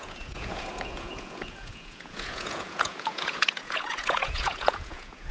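A hooked fish splashing at the surface of shallow water as it is brought in, a run of short splashes that come thickest in the second half.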